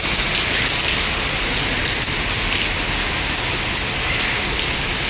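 Steady rain falling: a constant hiss with scattered sharp ticks of single drops landing close by.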